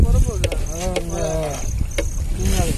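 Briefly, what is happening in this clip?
A wet fishing net being hauled in over the side of a boat, with a low rumbling noise of water and handling.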